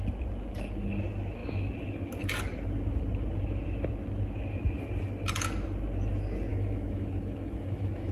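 A metal spoon clinking against a small glass jar of tamarind chutney, four short clinks about three seconds apart as the chutney is scooped out, over a steady low hum.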